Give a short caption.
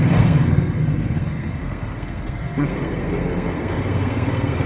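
Road traffic rumbling steadily.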